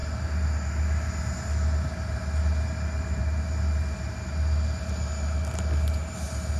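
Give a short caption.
Diesel freight locomotives running at a distance, a steady engine whine holding throughout, under a heavy low rumble of wind buffeting the microphone.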